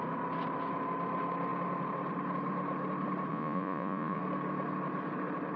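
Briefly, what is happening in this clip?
Motorcycle engine running at a steady cruise, heard from a camera mounted on the moving bike, with its pitch creeping slowly upward as it gently gathers speed, over a haze of wind and road noise.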